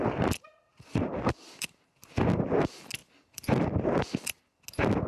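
Person doing pull-ups on a doorway pull-up bar: five loud, noisy bursts about a second and a quarter apart, one with each rep.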